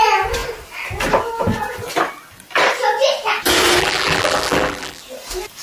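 A young child's high voice babbling without clear words, with a few sharp knocks as a small wooden table and chair are set down on the floor.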